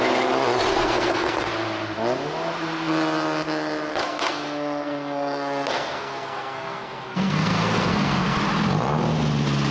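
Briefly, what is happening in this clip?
Performance car engines revving hard as cars accelerate past, in several passes one after another.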